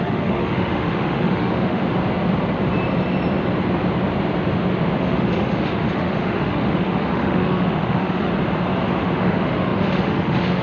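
Container ship's engines and machinery running, a loud steady rumble with a low drone, heard from close alongside the hull as the ship moves past.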